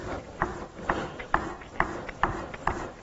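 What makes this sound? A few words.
leather strop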